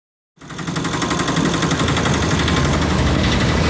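Silence, then about half a second in, the small engine of a three-wheeler auto-rickshaw fades in and runs with a fast, even pulsing.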